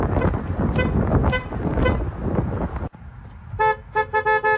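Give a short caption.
Car horns of several different cars, a Ford, a BMW and a Toyota among them, each sounded in a few short toots and now and then a longer blast, with abrupt cuts from one car to the next.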